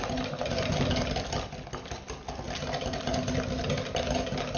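Wire whisk beating eggs and demerara sugar by hand in a glass bowl, the wires clicking against the glass in a fast, steady rhythm as the mixture is whipped to gain volume.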